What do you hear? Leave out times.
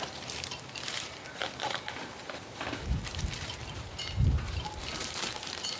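Clear plastic packaging bag crinkling and rustling as a column-speaker section is pulled out and handled.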